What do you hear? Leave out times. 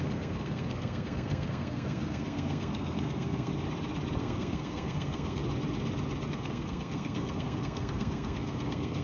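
Claas Dominator 88SL combine harvester running steadily while harvesting wheat: its diesel engine's steady low hum mixed with the rattle of the header and threshing machinery.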